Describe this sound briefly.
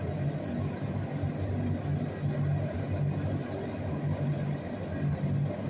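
Steady low hum over background noise, swelling and fading irregularly.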